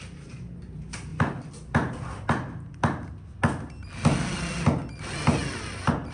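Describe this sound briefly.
Cordless drill driving a screw into a gypsum ceiling board.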